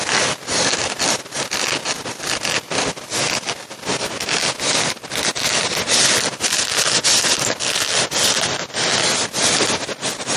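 Close-up rustling and scratching of a white knitted fabric object handled and rubbed against the microphone, a dense irregular crackle that is loudest a little past the middle.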